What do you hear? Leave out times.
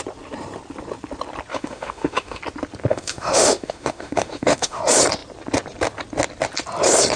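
Close-miked eating of noodles in spicy broth: irregular chewing and crunching, with several longer, louder noodle slurps spread through the stretch.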